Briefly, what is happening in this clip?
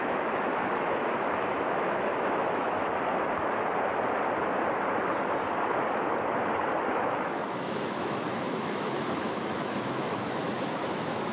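Mountain stream rushing over boulders and small cascades: a steady, full white-water rush.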